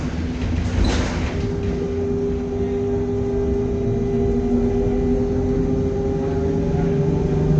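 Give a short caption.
Ikarus 415T trolleybus running along a street, heard from inside the cabin: the electric traction drive whines steadily over road rumble.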